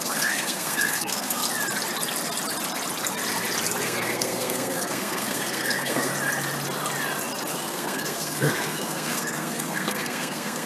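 Small birds chirping in short, repeated high notes over a steady outdoor background hiss, with a single thump about eight and a half seconds in.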